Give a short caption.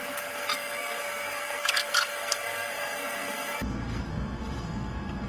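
Sparse light clicks and taps of small parts being handled while motorcycle body panels are loosened and a push-pin fastener is worked free.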